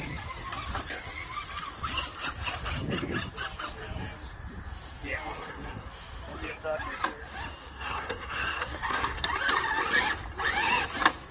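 Indistinct voices of people talking in the background, with a few sharp clicks or knocks.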